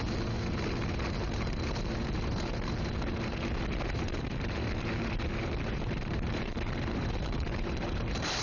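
Sea-Doo personal watercraft running steadily under way, its engine drone mixed with wind buffeting the microphone. Near the end, a louder rushing hiss comes in suddenly.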